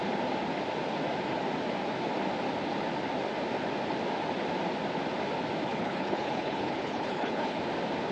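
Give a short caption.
Water of the Mastallone river flowing steadily: an even, deep rushing noise with no breaks or changes.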